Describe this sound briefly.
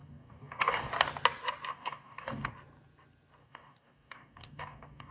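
A handbag being handled in the hands.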